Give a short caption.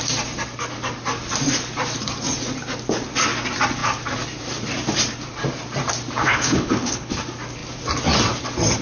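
Two dogs play-wrestling, panting in quick, irregular breaths.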